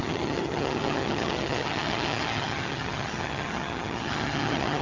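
Small waves breaking and washing on a sandy shore, with wind rumbling on the microphone.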